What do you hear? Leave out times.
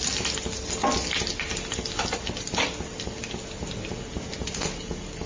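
Tempering seeds and dals, mustard seeds among them, sizzling in hot coconut oil in a nonstick pan, with sharp pops and crackles as the mustard seeds splutter.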